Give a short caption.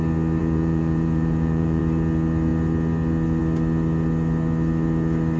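Airbus A320's turbofan engines at climb power, heard from inside the passenger cabin: a loud, steady drone with several humming tones over a low rumble.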